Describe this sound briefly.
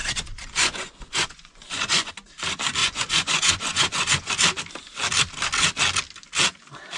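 Hand saw cutting through thin wooden branches: quick, even back-and-forth strokes of the blade in the wood.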